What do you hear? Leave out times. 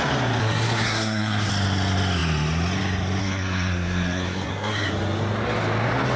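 Turbocharged engine of a 2006 Nissan Caravan van revving hard through drifting figure eights.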